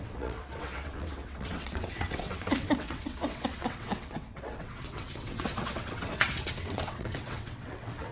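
Basset hound running zoomies on a hard wood-look floor, his paws and claws pattering and clicking in quick irregular runs.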